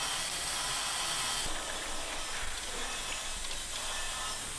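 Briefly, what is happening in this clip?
A steady hissing noise.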